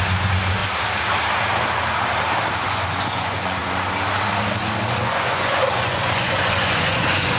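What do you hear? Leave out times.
Racing trucks' heavy diesel engines running hard as they pass through a corner one after another. The engine notes step up and down.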